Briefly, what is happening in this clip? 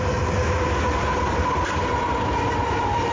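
Diesel freight trains on a main line.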